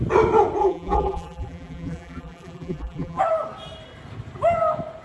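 Beagle barking, about five short, yelping barks with pauses between them.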